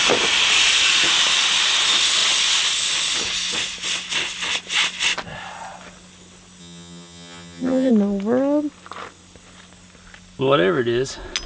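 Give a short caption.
Air hissing out of a punctured trailer tire through the nail hole.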